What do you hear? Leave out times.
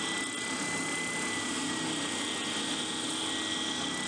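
Cordless jigsaw cutting through a wooden board with a steady, loud buzz.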